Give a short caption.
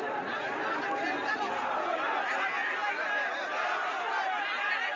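Dense crowd of many people talking at once, a steady, loud din of overlapping voices.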